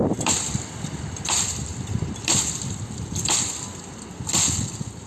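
An axe chopping into thorn-bush branches: six sharp strokes about a second apart.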